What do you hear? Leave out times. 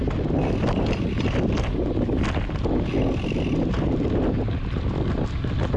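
Wind buffeting a mountain biker's action-camera microphone, over the steady rattle and knocks of the bike rolling over dirt singletrack. A thin, higher whir comes and goes several times.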